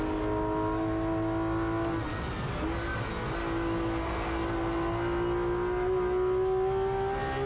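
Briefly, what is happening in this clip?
Porsche 991.2 GT3 RS's 4.0-litre flat-six heard from inside the cabin at full load, its pitch climbing steadily through the revs.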